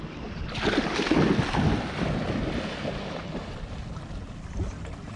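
A Belgian Malinois plunging into lake water about half a second in: a loud splash, then splashing and sloshing that fade as it swims off. Wind rumbles on the microphone underneath.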